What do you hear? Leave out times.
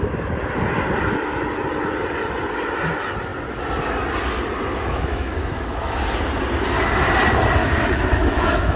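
Jet airliner's engines as it lands and passes close. The engine whine slides down in pitch.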